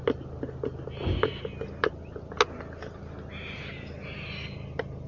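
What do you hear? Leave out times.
Plastic clicks and knocks of an engine air-filter box being handled and fitted back into place, over a steady low hum.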